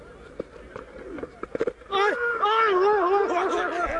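A quiet stretch with a few faint clicks, then, about two seconds in, a loud, long, wavering call from a voice.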